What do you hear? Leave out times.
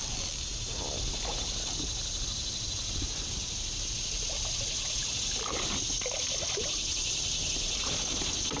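Steady high chirring of insects, with scattered splashes and a few sharp knocks as a hooked fish is played at the surface beside a boat and netted.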